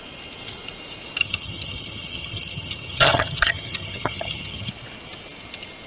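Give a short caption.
Underwater ambience heard through a diver's camera: a steady faint hiss with scattered ticks.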